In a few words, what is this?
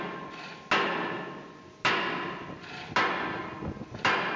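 hammer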